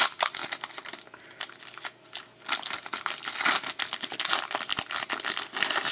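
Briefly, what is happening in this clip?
Foil wrapper of a 2011-12 Elite hockey card pack being torn open and crinkled by hand, in uneven bursts of crinkling with sharp clicks.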